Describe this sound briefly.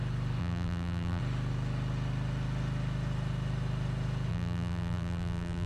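Motorcycle running at a steady cruise: a constant low engine hum with road noise, no changes in pace.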